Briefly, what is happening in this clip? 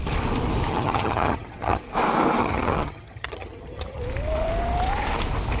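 Riding an electric mountain bike fast down a gravel forest trail: steady wind rumble on the camera microphone, with the tyres crunching and rattling over the gravel. A short whine rises in pitch a few times.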